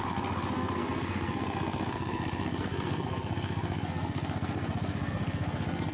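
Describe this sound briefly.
Single-cylinder diesel engine of a two-wheel power tiller running steadily under load as it works through mud.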